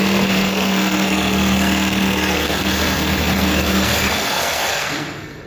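A steady motor drone with a strong low hum, fading away about four and a half seconds in.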